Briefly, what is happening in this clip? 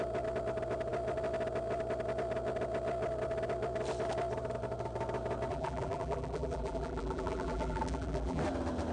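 Arctic Cat ZR 600 snowmobile's two-stroke twin running loud just after a cold start.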